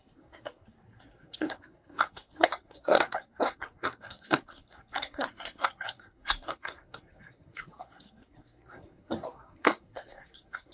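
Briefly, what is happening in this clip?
Close-miked eating sounds: a person chewing and biting chicken leg meat torn from the bone by hand, heard as many short, irregular mouth clicks and smacks.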